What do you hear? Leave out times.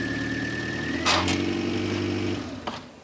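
A car engine running steadily.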